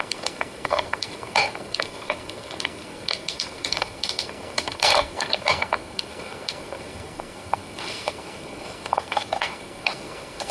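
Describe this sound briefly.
Screwdriver prying at the glued plastic top jaw of a Teddy Ruxpin toy's head: irregular small clicks, taps and scrapes of metal against hard plastic.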